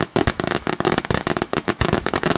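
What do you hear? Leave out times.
Aerial fireworks display.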